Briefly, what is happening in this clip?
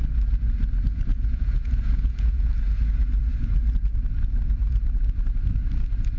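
Jeep Patriot driving along a rough dirt and gravel trail: a steady low rumble of tyres and running gear, with wind on the microphone.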